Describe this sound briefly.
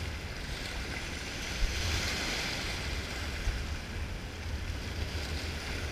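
Small waves breaking and washing over rocks at the water's edge, the surf swelling and easing several times.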